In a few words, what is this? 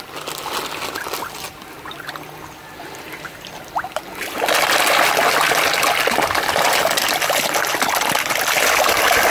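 fish splashing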